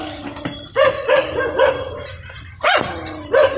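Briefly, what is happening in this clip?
A dog barking repeatedly, about eight short barks in runs of two or three.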